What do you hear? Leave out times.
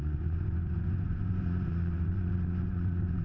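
BMW R1200RT boxer twin through an Akrapovič silencer, revved in about three blips with the revs falling back after each.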